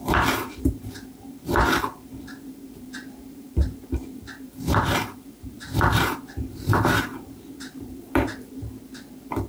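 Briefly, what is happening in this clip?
Kitchen knife slicing through an orange half, the blade tapping on a wooden cutting board with each cut.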